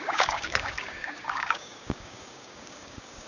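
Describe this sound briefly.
Kayak paddling.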